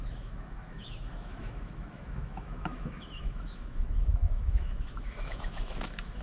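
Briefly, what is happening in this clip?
Spotted dove's wings flapping as it lands among the others at a bird table, with a few sharp taps and brief high bird chirps.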